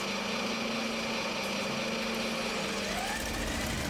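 Radio-controlled scale model Caterpillar bulldozer driving down the ramps of a model low-loader trailer: a steady, engine-like running hum with a whine that rises in pitch about three seconds in.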